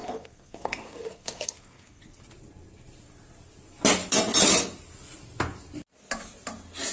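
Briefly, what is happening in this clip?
Metal ladle scraping and clinking in a pressure cooker as dal is stirred.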